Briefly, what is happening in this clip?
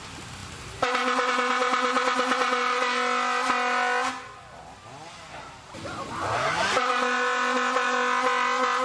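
Air horn blowing in three long blasts: one steady, buzzy, single-pitched tone.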